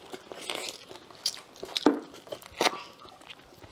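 Close-miked eating sounds of tiger-skin (fried and braised) chicken feet being bitten, sucked and chewed: wet mouth noises broken by several short, sharp crunching clicks, the loudest about two seconds in.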